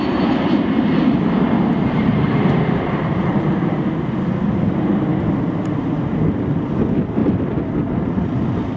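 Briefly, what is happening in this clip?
Airbus A320-214's twin CFM56 turbofans at takeoff thrust through the takeoff roll and climb-out. A high fan whine slides down in pitch as the jet passes.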